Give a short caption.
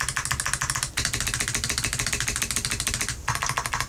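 Fast continuous typing on a mechanical keyboard with Kailh BOX Jade clicky switches, a dense stream of crisp clicks. The board is tape-modded and foam-filled.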